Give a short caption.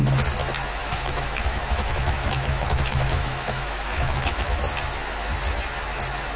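Computer keyboard typing: irregular runs of sharp key clicks.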